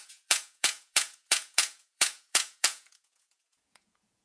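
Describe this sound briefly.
Cybergun/VFC FNX-45 Tactical gas blowback airsoft pistol firing, its slide cycling with each sharp crack.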